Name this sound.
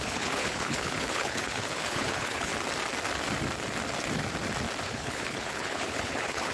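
rain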